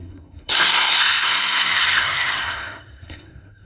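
A loud rush of hissing noise that starts abruptly about two-thirds of a second in and fades out over the next two seconds.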